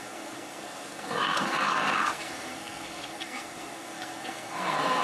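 Lion growling twice, two rough bursts each about a second long and about three seconds apart.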